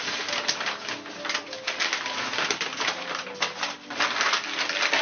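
Black plastic bin bag crinkling and rustling as it is handled and spread out by hand, a dense run of crackles throughout.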